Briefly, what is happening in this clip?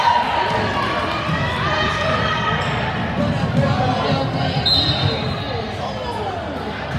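Basketball game in a gym: the ball bouncing on the hardwood, sneakers squeaking and indistinct voices from players and spectators in the echoing hall.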